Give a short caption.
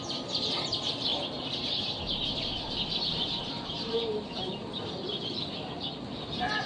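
Clothes and a plastic bag being handled, a steady crackly rustling.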